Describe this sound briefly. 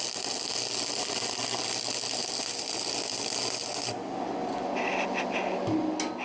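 Wire-feed welder arc crackling in four runs.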